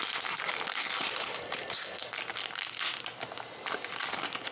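Shiny trading-card pack wrapper crinkling as it is torn open by hand. It is loudest and densest for the first two seconds or so, then turns to lighter, scattered crackles.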